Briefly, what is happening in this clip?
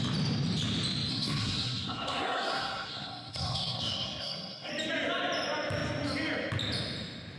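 Basketball game in a gymnasium: a basketball bouncing on the hardwood floor amid players' indistinct shouts and calls, all echoing in the large hall.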